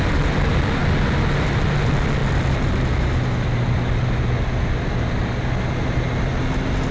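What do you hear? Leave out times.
Heavy wind rush on an uncovered action-camera microphone at riding speed.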